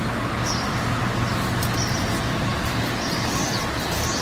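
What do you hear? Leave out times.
Downtown street ambience: a steady low hum.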